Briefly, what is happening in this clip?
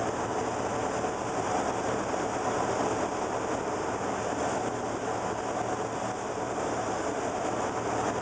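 Cessna 172's piston engine and propeller droning steadily, with airflow noise, heard inside the cabin on approach.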